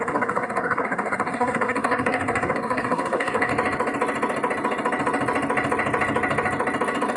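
Tractor engine running at a steady speed with a fast, even knocking pulse.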